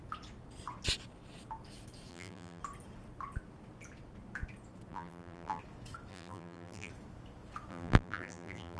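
Water dripping from a bathroom sink faucet into the basin: short, falling plinks about two or three times a second at irregular spacing. A sharp click sounds just before the end.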